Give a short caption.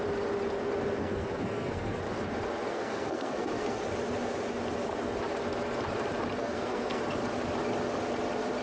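Open safari vehicle driving along a dirt road.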